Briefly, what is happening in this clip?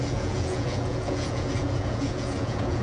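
Amtrak Southwest Chief passenger train rolling along the track, heard from aboard: a steady low rumble of wheels and running gear.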